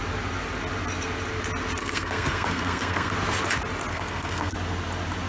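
A cockatiel moving about a tabletop, making a scatter of faint light clicks and taps, most of them in the middle seconds, over a low steady hum.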